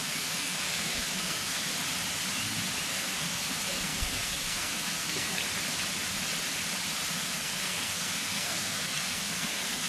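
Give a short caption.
Steady hiss of falling or rushing water, even throughout.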